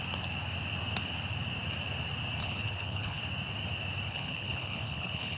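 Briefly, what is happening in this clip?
Steady high-pitched chorus of frogs chirping, with the scattered pops and crackles of a wood campfire.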